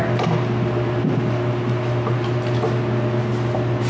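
A few light clicks and taps of small items being handled on a table, over a steady low electrical or fan hum.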